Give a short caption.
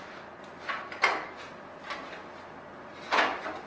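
Several separate light metallic knocks and clatters as thin aluminium wing parts are handled and a rib is set back in place in the wing frame.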